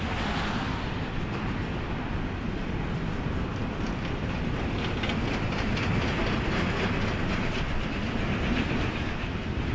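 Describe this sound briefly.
Cars of a BNSF double-stack container train rolling past: a steady rumble of steel wheels on rail.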